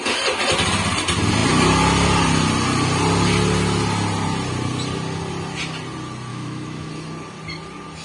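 An engine starts just after a click and runs steadily. It is loudest one to two seconds in, then slowly fades away.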